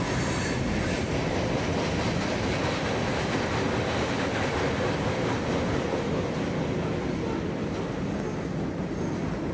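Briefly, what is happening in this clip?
Freight train tank cars rolling across a steel railroad trestle: a steady rumble of wheels on the bridge, with several high-pitched wheel squeals that come and go.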